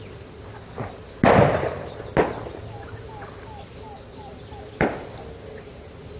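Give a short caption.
Shotgun shots on a dove shoot.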